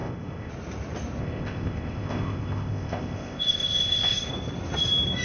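Freight train cars rolling past with a steady rumble of wheels on rail. A high, steady wheel squeal starts about three and a half seconds in and comes again briefly near the end.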